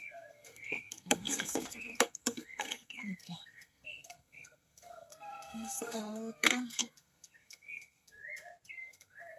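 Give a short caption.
Small birds chirping in short repeated calls throughout.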